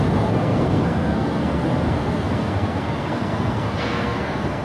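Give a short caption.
Steady low rumbling background noise.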